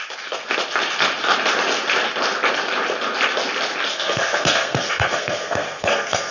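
Audience applauding: a dense patter of clapping that starts suddenly, with a few louder single claps close by in the second half, thinning out near the end.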